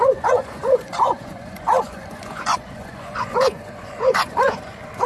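Bulldog barking in short, high yips, about a dozen in quick, irregular succession, over a faint steady whine.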